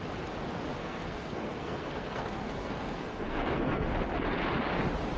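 Nyiragongo's lava lake bubbling and growling: a steady rumbling roar that swells into two louder surges about three and a half and four and a half seconds in, as lava spatters up.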